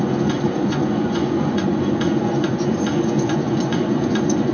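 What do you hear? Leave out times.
Turon (sticky-rice spring rolls) frying in hot oil in a wok, a steady sizzle full of small crackling pops, while metal tongs turn the rolls with occasional light clicks against the pan.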